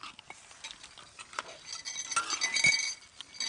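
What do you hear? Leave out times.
A metal spatula stirring and scraping prawns and onions around a large steel wok, clinking sharply on the metal over a light sizzle of frying.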